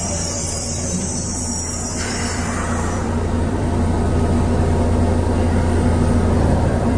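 Yokohama Municipal Subway Blue Line 3000A-series train coming to a stop at a platform. A faint falling whine dies away at the start, a hiss rises about two seconds in and ends about a second later, and a steady low hum of the standing train continues.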